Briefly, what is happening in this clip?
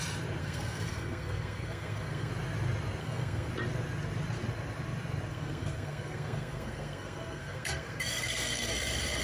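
Belt-driven wood lathe running with a steady motor hum while a hand chisel scrapes and cuts the spinning wooden cot leg.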